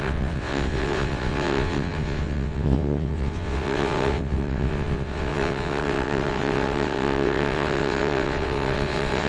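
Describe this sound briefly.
Fire apparatus engines running steadily to pump water to the hose lines and the aerial platform's stream: a constant mechanical hum over a steady rushing noise.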